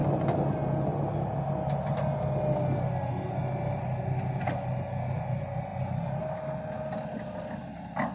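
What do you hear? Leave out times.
Hitachi 110MF tracked excavator's diesel engine running while the machine is operated, a steady drone with a higher whine over it that shifts in pitch.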